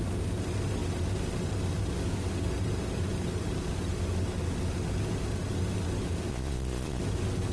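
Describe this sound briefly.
Steady low hum and rumble of room tone, with no clear events or speech.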